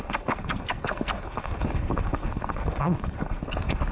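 A young horse's hooves striking asphalt at a quick, even gait while it is ridden, several hoof beats a second in a steady rhythm.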